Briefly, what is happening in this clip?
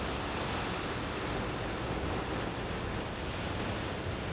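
Ocean surf: a steady rush of breaking waves and moving water, swelling gently in level.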